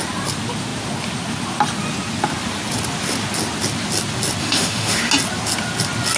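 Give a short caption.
Scissor blade scraping the scales off a raw fish.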